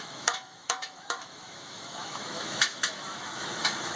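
Several sharp, irregularly spaced clacks of a wooden rolling pin and hands working paratha dough on a steel counter, over a steady background hiss that grows louder about two seconds in.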